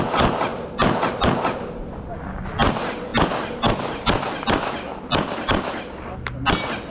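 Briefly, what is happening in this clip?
Rapid handgun fire from a carry optics pistol: many sharp shots, mostly in quick pairs and short strings, with brief pauses between.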